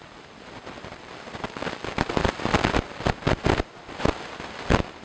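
Plastic bag crinkling and crackling in irregular sharp crackles as crushed strawberries and cherries are squeezed out of it into a pot. The crackling is sparse at first and gets thicker and louder from about one and a half seconds in.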